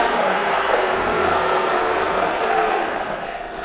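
Football stadium crowd: a steady hubbub of many spectators, easing slightly near the end.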